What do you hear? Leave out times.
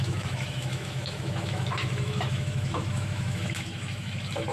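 Sliced onions, green chillies and panch phoron seeds sizzling in hot oil in a nonstick kadai, with scattered pops and crackles over a steady low hum.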